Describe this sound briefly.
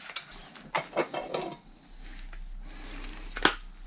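Metal clinks and knocks as the throttle body is handled and lifted off a Honda 2.2 i-CTDi diesel intake manifold.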